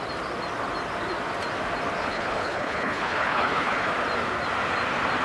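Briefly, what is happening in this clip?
Distant Boeing 747-400 freighter's four jet engines at takeoff power on the takeoff roll.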